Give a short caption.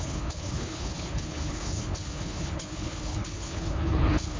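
Gravity-feed paint spray gun hissing steadily as it sprays car paint, its air set to one bar, with a few brief breaks in the spray.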